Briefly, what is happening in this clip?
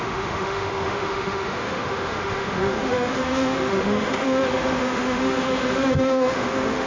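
A mass of honeybees buzzing close by, a steady many-voiced hum whose pitch wavers as the bees move about.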